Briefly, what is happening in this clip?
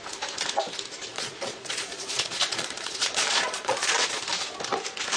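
Crinkling and clicking of packaging as the lid is peeled off a tub of instant rice noodles and the tub and lid are handled, an irregular run of small crackles and taps.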